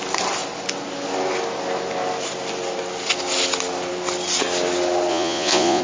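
Scuffling, with sharp clicks and short scratchy rustles, as a kitten and a lorikeet play-fight on a couch. The loudest click comes about five and a half seconds in, and faint sustained tones run underneath.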